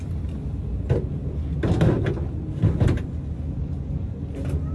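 Steady low rumble of an airliner cabin, with a few knocks and thumps, the loudest about two and three seconds in, as passengers move bags and seats in the aisle.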